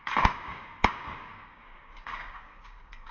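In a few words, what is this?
rifle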